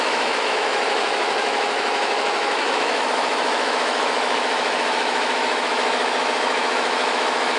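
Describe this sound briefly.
Multi-head computerized embroidery machine stitching at high speed, its heads and needles running steadily with an even mechanical noise and a faint steady hum.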